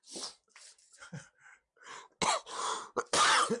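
A man coughing: a few soft breathy sounds, then two loud, harsh coughs in the second half.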